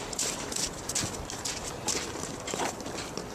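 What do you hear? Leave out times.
Footsteps on a wet, slushy sidewalk, a steady run of small crunching and slapping steps, with a toddler's brief wordless vocal sounds rising and falling now and then.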